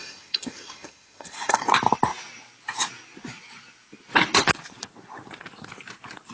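Paper workbook being shifted and its page turned: light rustles and clicks, with a quick run of sharper crackles about halfway through.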